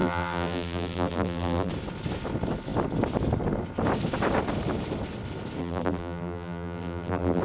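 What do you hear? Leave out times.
Wind buffeting the microphone in gusts, a loud rumbling rush that swells and eases.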